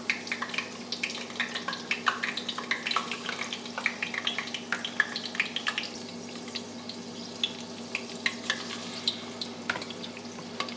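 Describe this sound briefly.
Battered chicken wings deep-frying in hot peanut oil.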